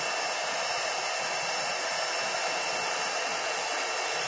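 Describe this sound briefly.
Canister wet/dry shop vacuum running steadily: a constant rush of air with a high motor whine.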